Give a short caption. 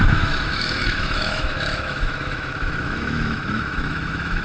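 Sport quad ATV engine running under way and revving up and down as it is ridden.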